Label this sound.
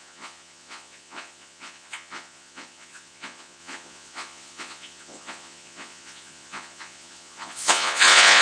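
chewing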